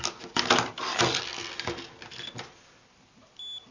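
Clicking and rattling as a continuity tester and its probe leads are handled, then near the end the tester sounds a high-pitched beep, broken into short pieces, as its two wires touch and close the circuit.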